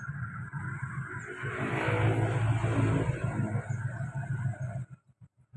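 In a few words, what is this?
diesel locomotive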